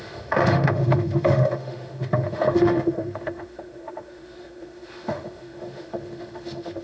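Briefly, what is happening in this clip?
Underwater recording: a steady hum all through.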